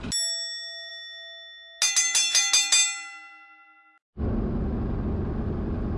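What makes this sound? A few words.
bell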